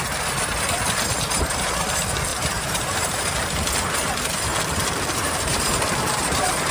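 Bullock cart with wooden spoked wheels running fast on asphalt: a steady rumbling clatter of the wheels and the bull's hooves, mixed with the engine of the vehicle following close behind.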